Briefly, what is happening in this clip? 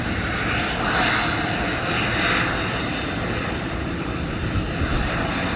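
Boeing 737's twin jet engines running at low power as the airliner taxis slowly onto the runway: a steady high whine over a rush of air.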